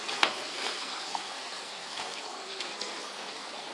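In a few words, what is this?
pool water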